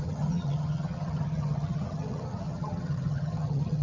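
A low, steady engine rumble, like a motor vehicle running nearby, rising slightly toward the end, with faint voices over it.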